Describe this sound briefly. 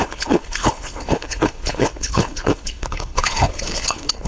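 Crushed ice being bitten and chewed close to the microphone.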